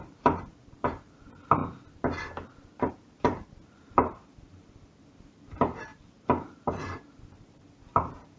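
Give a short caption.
Cleaver slicing button mushrooms on a wooden chopping board.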